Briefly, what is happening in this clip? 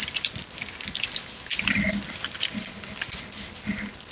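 Walmart-brand zip-top plastic storage bag being pressed shut along its zipper seal.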